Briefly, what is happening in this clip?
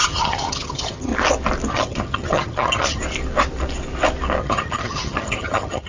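Close-miked eating sounds: seaweed-wrapped crab fried rice being bitten and chewed, with many wet mouth clicks and crisp crackles.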